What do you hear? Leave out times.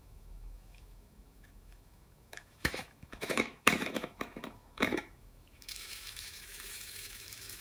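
Small foam beads poured out of plastic bottles onto slime.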